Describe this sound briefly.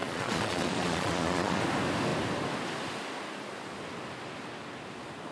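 Ocean surf.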